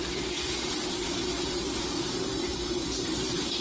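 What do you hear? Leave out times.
Shower running, a steady spray of water behind a glass shower door, with a few faint small knocks now and then.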